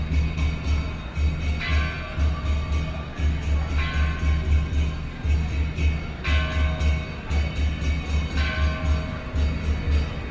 Chongqing N. Rd., Datong Dist. - walking on the Road
walking on the Road, Through a variety of different shops
Please turn up the volume a little
Binaural recordings, Sony PCM D100 + Soundman OKM II